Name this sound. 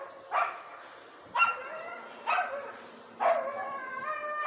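dog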